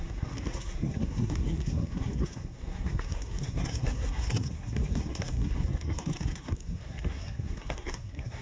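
Mountain bike riding fast down a dirt trail strewn with dry leaves, heard from a camera on the rider: wind buffeting the microphone, tyres rolling over dirt and leaves, and the bike rattling and knocking over bumps.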